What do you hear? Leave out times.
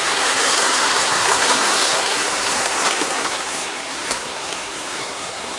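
Fast, shallow stream rushing over rocks.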